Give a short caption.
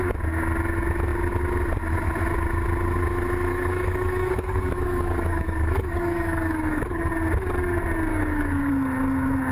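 Racing sidecar outfit's engine running hard on track, its pitch dropping and climbing again several times as the outfit slows for corners and accelerates out of them.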